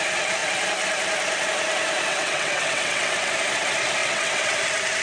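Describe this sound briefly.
Suzuki V-Strom 1000's 1037 cc V-twin engine idling steadily.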